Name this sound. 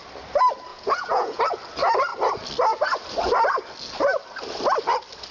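canines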